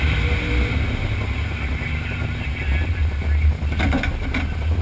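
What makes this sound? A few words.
vehicle engine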